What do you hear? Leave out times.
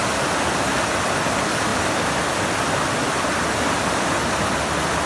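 South Fork of the Snoqualmie River running high after heavy flooding rains, rushing through whitewater rapids over boulders: a steady, even rush of water.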